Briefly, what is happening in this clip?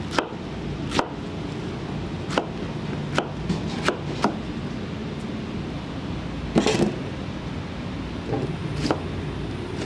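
Chef's knife slicing pineapple and knocking on a plastic cutting board.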